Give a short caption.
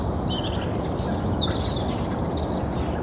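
Outdoor ambience: a steady wash of open-air noise with small birds chirping.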